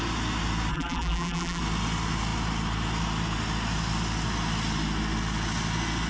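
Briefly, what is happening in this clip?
Caterpillar 320D hydraulic excavator's diesel engine running steadily while it works, with a few short, sharp knocks.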